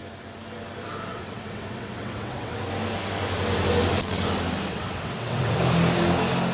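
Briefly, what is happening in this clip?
Female white-eye (pleci) calling.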